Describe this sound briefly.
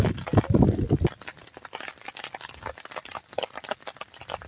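Rain pattering, with footsteps thudding and splashing on a wet brick path.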